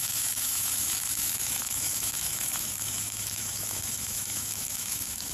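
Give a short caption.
A small campfire of sticks and brush crackling with frequent small pops, over a steady hiss of peppers and onions sizzling in a pan on a gas camp stove.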